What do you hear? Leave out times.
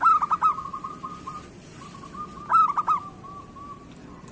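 Zebra doves (perkutut) cooing.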